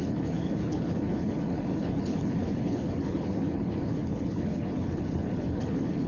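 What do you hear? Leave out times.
Steady drone of a jet airliner's engines and airflow heard inside the passenger cabin from a seat over the wing, during the descent to land. A deep, even noise with no changes.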